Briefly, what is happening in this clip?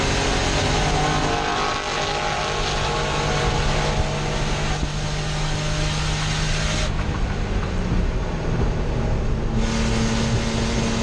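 BMW E30 race car's straight-six engine heard from inside the cabin, running hard at race pace.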